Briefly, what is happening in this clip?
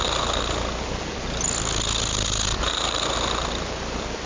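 Tabby-and-white kitten purring contentedly while being stroked.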